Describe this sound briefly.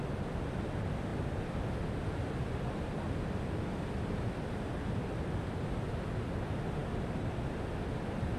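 Winooski River in flood, its brown white water rushing over a dam: a steady, unbroken rush of water.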